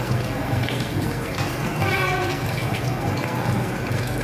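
Hot oil in a frying pan sizzling and popping faintly as fried tofu pieces are lifted out with chopsticks, with scattered light clicks of chopsticks on the pan and plate over a low steady hum.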